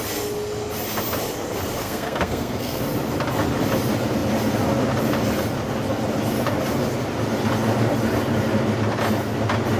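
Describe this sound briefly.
Onboard running sound of a JR East 201-series thyristor-chopper electric train under way: a steady rumble and hiss of wheels on rail with clicks from rail joints and thin high squealing tones from the wheels.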